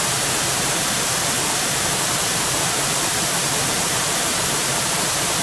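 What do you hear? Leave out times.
Steady hiss of static from the nest camera's microphone, even and unchanging, with no other sound standing out.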